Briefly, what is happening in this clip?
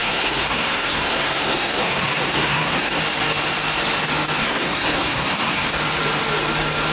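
KATO N-gauge E4 Series Shinkansen model train running on curved track.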